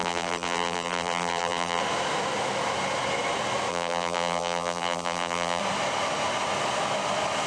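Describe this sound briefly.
Coupled Tohoku Shinkansen train of E6 Komachi and E5 Hayabusa cars rolling past the platform with wheel and running noise. Its motor whine rises slowly and steadily in pitch as the train gathers speed.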